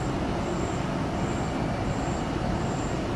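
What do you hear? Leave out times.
Steady low hum of a station platform with no train in.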